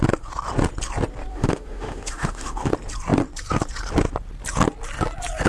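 Buckwheat-flavoured reshaped (refrozen) shaved ice being bitten and chewed close to the microphone. Crisp crunches come about two a second, crunchy and powdery as the ice breaks up in the mouth.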